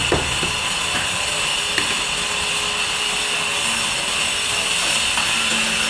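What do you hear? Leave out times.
Ceramic wall tiles being tapped down into their mortar bed.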